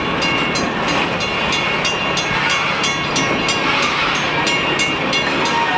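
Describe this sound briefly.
Passenger coaches rolling past close by, a steady noise of steel wheels on rail with many fine clicks.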